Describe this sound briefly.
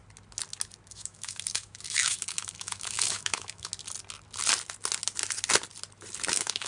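Foil wrapper of a Pokémon card booster pack being torn open and crinkled by hand.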